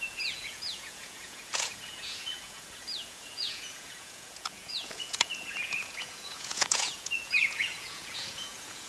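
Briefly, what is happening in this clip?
Birds chirping: many short, high chirps that slide down in pitch, coming in clusters, with a few sharp clicks.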